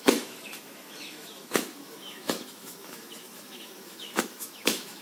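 A child's sneakers slapping on a paved path: about six short, sharp footfalls, irregularly spaced, as he moves across it in a running game. Faint bird chirps sound behind them.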